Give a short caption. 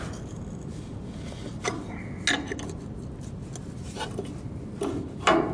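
Steel combination wrench clinking and scraping on the carburetor bowl nut of a John Deere 50 tractor as the nut is loosened, in a series of short separate metallic clinks.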